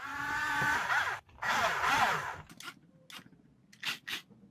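High-current DC motor mounted on an RC excavator's bucket, spinning a thin metal strip on its shaft in two bursts of about a second each, its pitch sliding up and down. A few light clicks follow.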